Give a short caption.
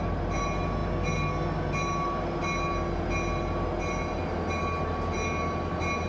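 Passenger cars of a train hauled by a B&O GP30 diesel rolling slowly past: a steady low rumble of wheels and running gear with a steady wheel squeal. Over it, a ringing tone repeats in an even beat.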